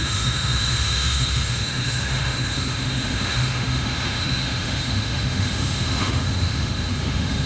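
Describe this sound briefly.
Double-stack intermodal freight train rolling past: a steady rumble of steel wheels and well cars on the rails, with a thin, steady high-pitched tone over it.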